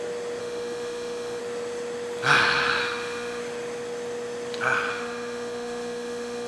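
A man smelling beer from a glass, with two loud sniffs or breaths through the nose, the first and louder about two and a half seconds in, the second near five seconds. Under it runs a steady hum, with a second, lower hum joining near the end.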